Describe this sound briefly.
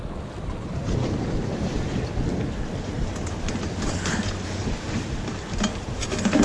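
Wind buffeting the microphone in a steady low rumble.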